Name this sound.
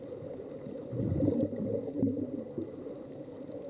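scuba bubbles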